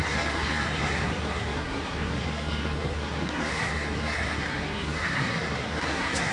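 Crows cawing over a steady low outdoor rumble.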